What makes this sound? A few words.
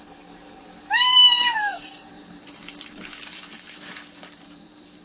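cat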